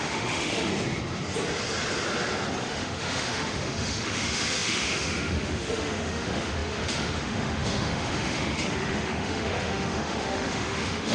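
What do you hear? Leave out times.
Freight train cars rolling past close by, their steel wheels running and clattering steadily on the rails.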